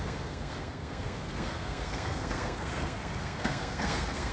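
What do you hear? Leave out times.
Freight train of autorack cars rolling past: a steady rumble of steel wheels on the rails, with a few faint clicks here and there.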